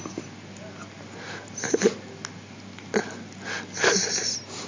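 West Highland white terrier giving a few faint, short breathy snorts through its nose while playfully mouthing a hand.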